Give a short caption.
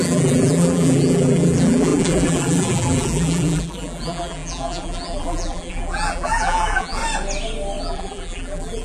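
Birds calling.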